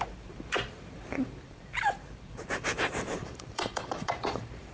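Domestic cat giving a short, falling mew about two seconds in, a protest at being pestered. It comes amid quick kissing smacks: one about three-quarters of a second in and a rapid run of them near four seconds.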